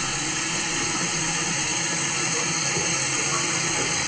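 A steady, even hiss like running water, with a faint low hum under it, holding at one level throughout.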